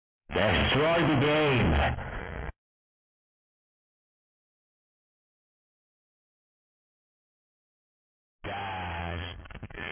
Sound effects > Other
Glitch sounds with lyrics
How do you make your voice sound like mine? First, I use Audacity. Record your voice, then go to the tracks section at the top, click resample, and set the number to 8000 (make sure your recorded voice is selected). Then go to the effects section, click distortion and modulation, and select distortion. Set the output level to 93 and the distortion amount to 82 And voila, And repeat this last step exactly 3 times. your voice will sound like NULL!
old-time-radio, glitch, noise, loud